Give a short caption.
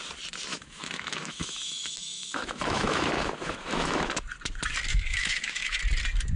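Nylon sleeping bag rustling and crinkling in irregular bursts as it is packed away.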